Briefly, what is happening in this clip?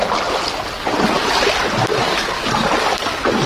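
Steady hiss of heavy rain falling on a road and bridge over a swollen river.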